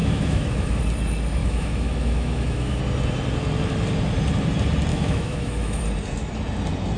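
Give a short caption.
Ride inside a bus with a Mitsubishi SiC-VVVF electric traction inverter: a steady low rumble of drive and road, over which the inverter's high whine glides up in pitch as the bus speeds up and down as it slows, several times.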